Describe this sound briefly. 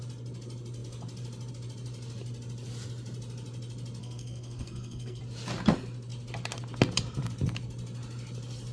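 A steady low hum.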